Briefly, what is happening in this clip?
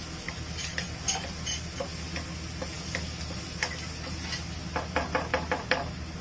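Restaurant kitchen sounds.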